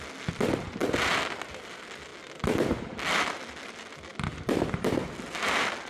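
Aerial fireworks shells bursting: about half a dozen sharp bangs, every second or two, each followed by a brief crackling hiss.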